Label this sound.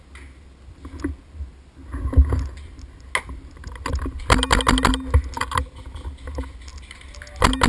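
paintball marker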